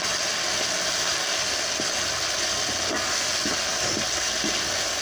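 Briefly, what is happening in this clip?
Crushed ginger and garlic hitting hot coconut oil in a pan.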